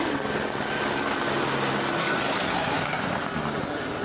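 Loud engine noise running steadily, with a fast, even pulsing.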